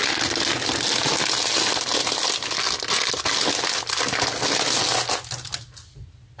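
Clear plastic MRE accessory packet and the small packets inside it crinkling as they are handled, a dense run of crackles that dies down about five seconds in.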